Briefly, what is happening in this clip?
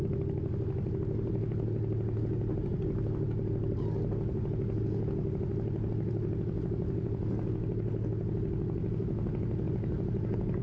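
Albin Vega sailboat's inboard engine running at a steady speed, a low even drone, with water rushing past the hull.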